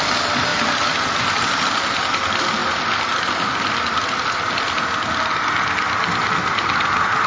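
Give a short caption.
Märklin H0 model train running on the layout: a steady whine from the locomotive's electric motor over wheel noise on the track.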